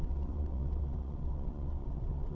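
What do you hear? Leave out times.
Car cabin road noise picked up by a windscreen dashcam.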